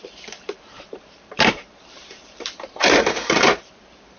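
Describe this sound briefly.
Handling noises on a craft table.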